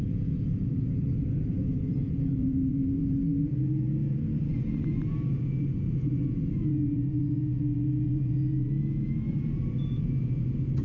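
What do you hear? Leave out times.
New Holland tractor engine running as it drives along, heard from inside the cab.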